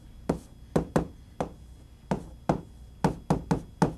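Chalk striking and tapping on a chalkboard while writing: a quick, irregular series of about a dozen sharp taps that come closer together in the second half.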